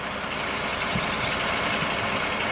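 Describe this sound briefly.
A MAN fire engine's diesel engine idling steadily under a dense steady hiss.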